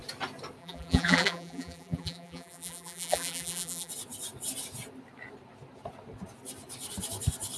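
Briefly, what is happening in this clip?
Scrubbing and scraping by hand on the metal of an aircraft engine starter cart, in runs of quick strokes with short pauses.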